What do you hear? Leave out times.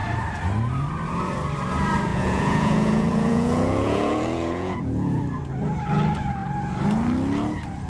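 Nissan Silvia drift car's engine revving hard and dropping back over and over.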